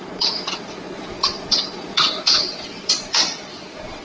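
About eight faint, sharp computer-mouse clicks, coming in loose pairs about a quarter second apart, over a faint steady low hum.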